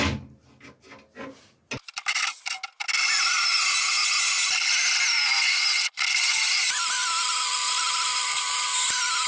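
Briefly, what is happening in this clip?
Clatter of steel bolts being handled on a steel plate.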